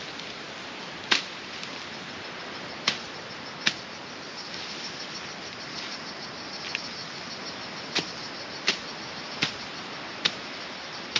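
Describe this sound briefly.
Wood being chopped by hand with a blade.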